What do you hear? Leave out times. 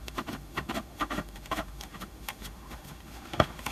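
Small sponge dabbing paint through a mylar stencil onto a model building's embossed-brick wall: soft, irregular taps and pats, a few louder than the rest.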